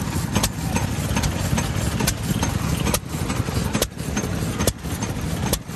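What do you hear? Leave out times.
Vintage Japanese single-cylinder kerosene stationary engine (hatsudoki) with spark ignition, running.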